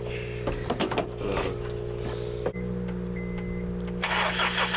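A vehicle engine idling steadily while jumper cables are connected, with a few sharp clicks from the cable clamps about a second in. Near the end a louder rushing noise joins in.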